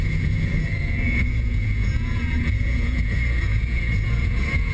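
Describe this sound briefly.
Inside a 2013 Nissan Sentra SR driving at road speed: a steady low rumble of road, tyre and engine noise, with a thin, steady high whine over it.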